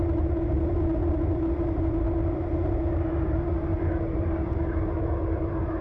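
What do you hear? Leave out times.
XCOR liquid-oxygen/kerosene rocket engine firing in flight.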